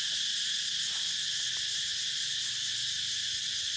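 Cicadas singing: a loud, steady, unbroken high-pitched buzz.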